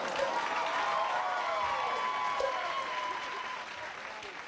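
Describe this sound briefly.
Studio audience applauding.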